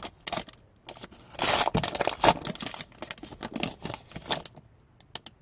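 Foil wrapper of a hockey trading-card pack being torn open and crinkled, loudest about one and a half seconds in, thinning to a few small crackles near the end.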